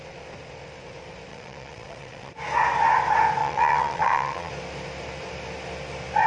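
Pet dogs barking in two short runs, about three barks and then two more, over a steady low hum. The dogs bark at anyone passing in front of the house.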